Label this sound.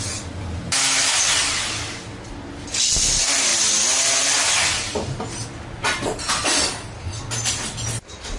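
power drill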